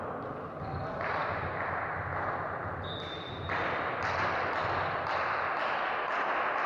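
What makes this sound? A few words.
clapping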